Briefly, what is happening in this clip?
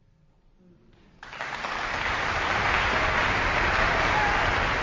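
Audience applause in a concert hall.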